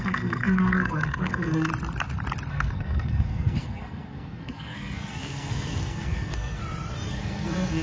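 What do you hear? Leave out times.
Twin electric motors and propellers of an RC Twin Otter model airplane in flight.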